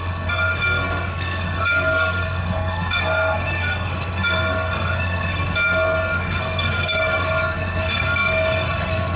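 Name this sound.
locomotive bell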